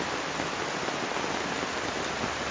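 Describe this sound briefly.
Heavy rain pouring down steadily in a windy downpour.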